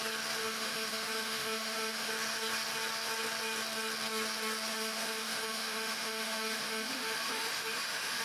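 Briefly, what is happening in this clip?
Oscillating multi-tool switched on.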